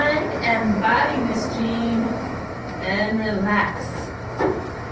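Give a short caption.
A woman's voice talking, indistinct.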